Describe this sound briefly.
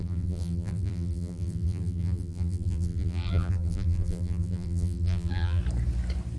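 Newborn kitten mewing.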